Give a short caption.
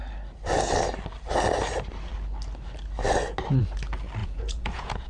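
A person eating instant noodles with chopsticks from a paper bowl, close to the microphone.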